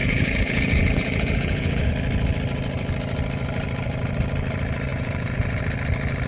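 A 1982 Evinrude 15 hp two-cylinder two-stroke outboard motor running steadily on a small inflatable boat, which the owner says is still not running right.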